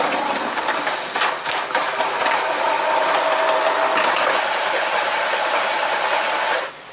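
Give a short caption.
Ecovacs Deebot T9+ robot vacuum running as it turns and docks on its auto-empty station: a steady motor hum with a held whine and a few clicks and knocks.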